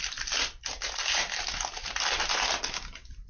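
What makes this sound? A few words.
card wrapper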